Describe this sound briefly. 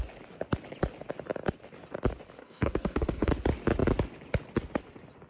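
Custom fan firework cake firing its last shots.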